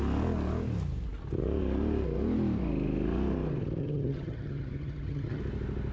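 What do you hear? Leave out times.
Scattered knocks and scrapes.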